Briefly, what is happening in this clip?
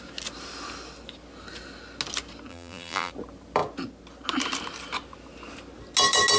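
A spoon scooping and scraping thick Greek yogurt out of a tub, soft and intermittent.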